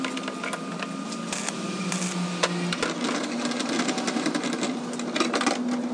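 Steel parts of a homemade welded bar tool clicking and clinking as they are slid and fitted together, the clicks getting busier about two and a half seconds in, over a steady machine hum.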